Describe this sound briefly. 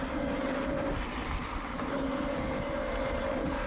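Specialized Turbo Levo electric mountain bike riding a dirt trail: the mid-drive motor's steady whine under pedal assist, wavering slightly, over a low rumble of tyres and air.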